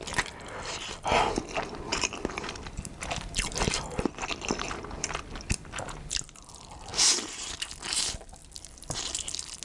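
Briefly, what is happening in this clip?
Close-miked slurping and chewing of saucy instant fire noodles, a dense run of wet smacks and sharp little clicks.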